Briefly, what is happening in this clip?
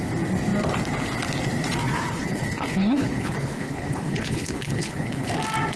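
Large stainless-steel pot of pasta and lentils boiling hard over a gas burner, a steady bubbling.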